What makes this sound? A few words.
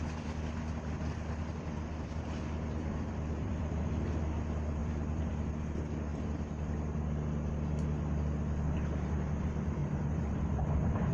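tugboat engine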